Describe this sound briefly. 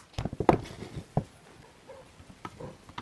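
Pneumatic brad nailer firing brads into pine slats of a lamp frame.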